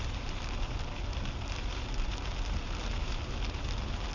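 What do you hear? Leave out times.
Heavy rain hitting a moving 2010 Toyota Camry's windshield and roof, over a steady low rumble of tyres running through water on a wet highway, heard from inside the cabin.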